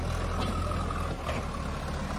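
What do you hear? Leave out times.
Diesel engine of a JCB 3DX backhoe loader running steadily with a deep rumble as the machine drives.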